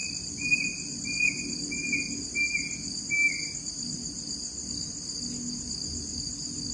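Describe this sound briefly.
Crickets chirring steadily.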